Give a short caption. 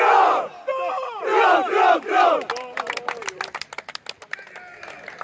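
A team of footballers chanting and shouting together in a victory huddle: many men's voices in loud unison.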